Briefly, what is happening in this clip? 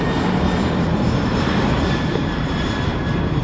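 Four-engine Boeing 747 freighter at takeoff thrust, accelerating down the runway and climbing out.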